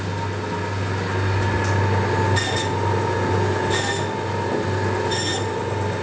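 Butcher's band saw running with a steady hum; three times, about a second and a half apart, the blade gives a brief high screech as it cuts through the lamb shank bone.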